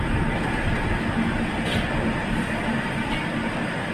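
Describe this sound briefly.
Gas wok burner running steadily under a wok of hot oil deep-frying a foil-wrapped pompano, with a few short crackles from the frying.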